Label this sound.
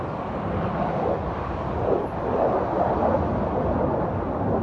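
jet aircraft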